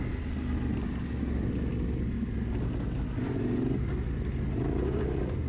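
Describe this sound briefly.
Adventure motorcycle engine running continuously as it picks its way down a rocky trail, its revs rising and falling with the throttle.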